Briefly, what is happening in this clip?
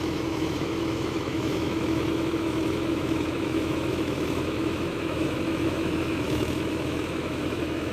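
Sonalika DI 60 tractor's diesel engine running steadily while pulling a pipeline trencher through field soil, growing gradually louder as the tractor comes closer.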